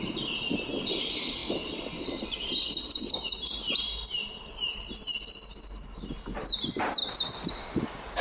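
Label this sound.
songbird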